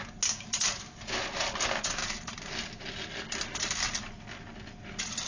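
Handfuls of raw cockles (kkomak) clattering shell against shell as they are scooped from a plastic bowl and dropped into a steel pot of water. The sharpest clicks come about half a second to half a second in.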